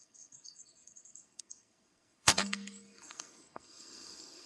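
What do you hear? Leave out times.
Small birds chirping faintly.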